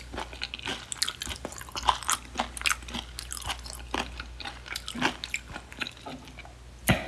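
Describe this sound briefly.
Close-miked chewing of raw butterfish sashimi sliced with its bones in: a steady run of small crunches and clicks as the soft bones are bitten through.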